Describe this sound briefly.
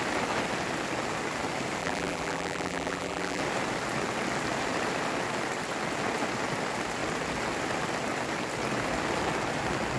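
Heavy rain pouring steadily, an even hiss of drops that neither builds nor eases.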